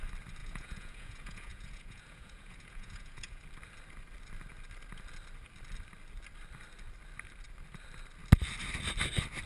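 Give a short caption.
Mountain bike descending a gravel and dirt trail: tyres crunching over stones, with the chain and frame rattling and knocking over bumps.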